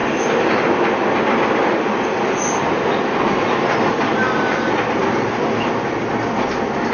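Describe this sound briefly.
Running noise of a KiHa 28 and KiHa 52 diesel railcar pair heard at the gangway between the two cars: wheels on rail, and the steel checker-plate gangway plates rattling and scraping against each other. Late on, a high steady squeal joins.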